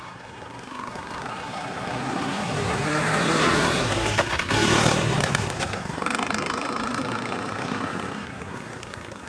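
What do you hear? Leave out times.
Vespa PX scooter riding past on a gravel road.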